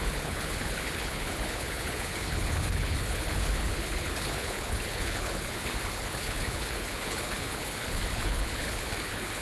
Beitou - Early morning thunderstorms
Early morning thunderstorms, Sony PCM D50 + Soundman OKM II